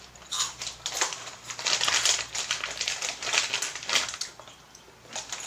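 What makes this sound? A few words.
snack bag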